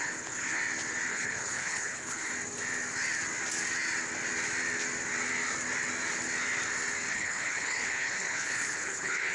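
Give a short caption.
Many crows cawing over one another in a continuous, pulsing chorus, with a steady high-pitched hiss underneath.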